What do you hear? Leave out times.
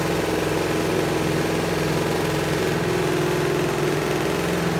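Ducati MotoGP racing bike's V4 engine running steadily and loud.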